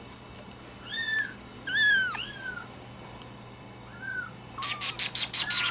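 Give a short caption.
Maine Coon kittens mewing.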